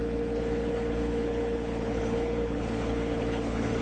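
Compact tractor engine running at a steady speed: a low hum with a steady mid-pitched whine over it that never changes.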